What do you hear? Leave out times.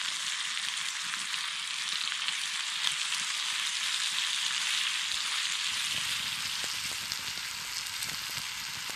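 Bacon frying in a cast-iron pan: a steady sizzle with small pops and crackles scattered through it.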